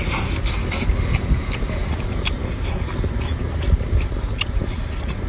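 Close-up wet chewing and lip-smacking of a man eating cooked octopus and seafood: many short, sharp mouth clicks over a steady low rumble.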